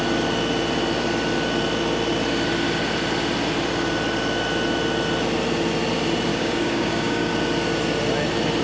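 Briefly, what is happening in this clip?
LS compact tractor's diesel engine running steadily at raised throttle, driving a skid steer hydraulic auger on the front loader as it turns down into hard, dry soil.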